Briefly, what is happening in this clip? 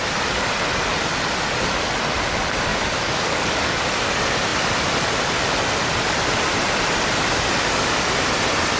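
The Todtnau waterfalls, a tall cascade on a Black Forest hillside, heard as a steady, even rush of falling water.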